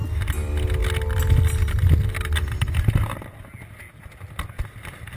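Open-sided off-road vehicle driving on a bumpy dirt road: a low rumble with scattered knocks and rattles. The rumble drops away about three seconds in.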